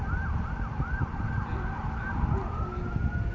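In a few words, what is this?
siren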